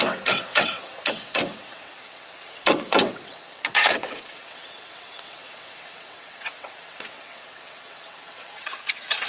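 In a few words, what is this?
insects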